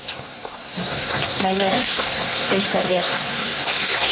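Raw chicken pieces frying in olive oil in a paella pan: a steady sizzle that starts about a second in.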